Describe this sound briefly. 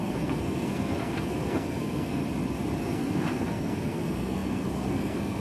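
JCB backhoe loader's diesel engine running steadily under load as the backhoe arm digs into the hillside, with a few faint knocks now and then.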